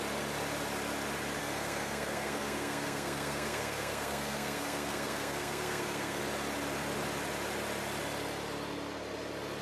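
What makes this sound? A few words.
lawn mower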